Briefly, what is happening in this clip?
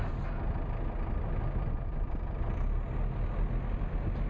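Backhoe loader's diesel engine running steadily while it works, with a few sharp knocks now and then.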